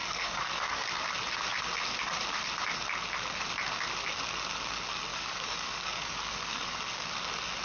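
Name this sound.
applause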